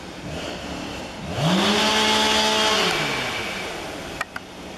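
Two-stroke chainsaw revved up once, about one and a half seconds in. It holds at high speed for about a second and a half, then falls back toward idle. Two sharp clicks follow near the end.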